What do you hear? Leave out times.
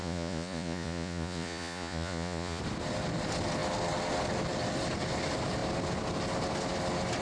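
Stock Mazda MX-5 Miata's four-cylinder engine running at high revs under hard acceleration, heard from inside the cabin over heavy wind and road noise.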